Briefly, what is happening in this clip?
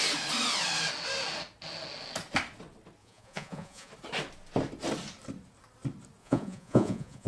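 Power drill driving screws into wood in two runs.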